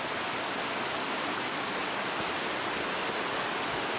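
A steady, even rushing noise with no separate sounds standing out.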